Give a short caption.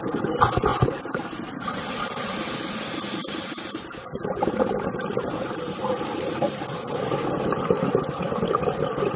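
Scuba diver breathing through a regulator underwater.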